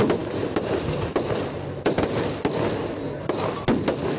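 Fireworks display: a dense run of firecracker bangs and crackling, with louder booms about every two seconds.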